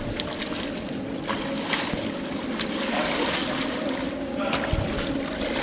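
Steady rushing noise of wind and water, with a few faint clicks and knocks.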